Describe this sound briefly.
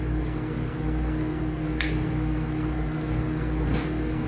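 Steady mechanical room hum made of several low tones, with a few faint clicks and rustles as a newborn's clothes are handled and fastened.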